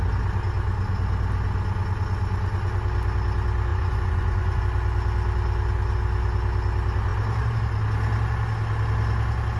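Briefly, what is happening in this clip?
Two-stroke Detroit Diesel in a 1976 fire truck running at idle.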